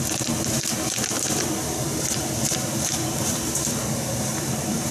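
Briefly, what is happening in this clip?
Plastic bag of tempura flour crinkling as the flour is shaken out of it into a bowl.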